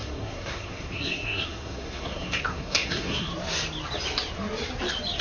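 Small birds chirping repeatedly in short high calls, over a low steady hum, with a few sharp mouth clicks from chewing.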